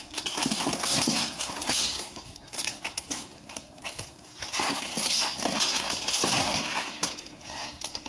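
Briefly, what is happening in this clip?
Armoured sword-and-shield fight: steel swords striking shields and plate armour in clusters of sharp clangs and knocks, with short lulls between exchanges.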